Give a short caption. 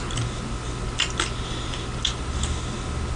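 Close-up mouth sounds of a man chewing a piece of dark chocolate: scattered wet clicks and smacks.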